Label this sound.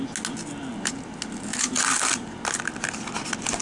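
foil wrapper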